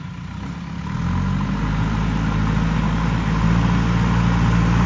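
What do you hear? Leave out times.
JCB 3DX backhoe loader's diesel engine running steadily as the front loader bucket pushes soil.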